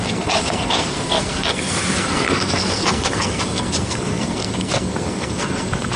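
A small Bichon–Shih Tzu puppy's sounds: a string of short, sharp noises, thickest in the first couple of seconds, with a few faint high squeaks about two and a half seconds in.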